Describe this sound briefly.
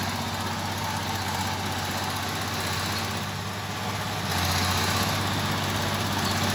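A crawler bulldozer's diesel engine running steadily.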